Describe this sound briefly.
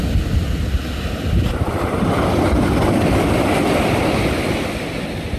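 Small waves breaking and washing up onto a sandy beach.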